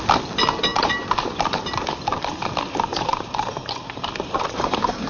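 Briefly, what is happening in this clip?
Horse-drawn carriage.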